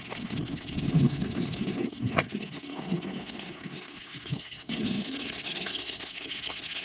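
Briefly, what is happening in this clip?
Sandpaper rubbed back and forth by hand along a steel knife blade made from a bearing, a dense scratchy hiss.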